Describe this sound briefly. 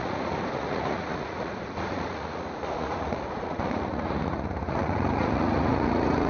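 Steady rush of wind on the microphone mixed with tyre noise on asphalt as the camera moves along a road.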